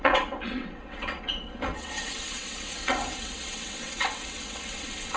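Sliced white onion going into hot oil in a stainless steel skillet: a few knocks, then steady sizzling from about one and a half seconds in, with a few stirring strokes in the pan. It is the onion starting to fry for a sauté.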